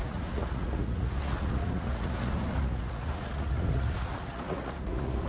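Wind buffeting the microphone over the rush of water along the hull of a small Mini 6.50 racing sailboat under sail. Faint held piano notes come in near the end.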